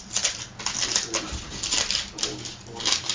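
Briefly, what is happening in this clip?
Wax paper wrapper of a 1986 Topps baseball card pack being torn open and peeled back by hand, crinkling in a quick series of short crackles.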